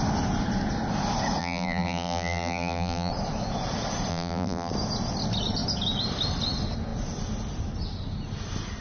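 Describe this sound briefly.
Woodland songbirds chirping and singing in short phrases, over a steady background rush that slowly fades away.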